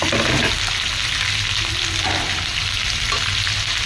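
Roughly chopped onions and green chillies sizzling steadily in hot oil in a kadhai, with a few scrapes of a slotted metal spatula against the pan.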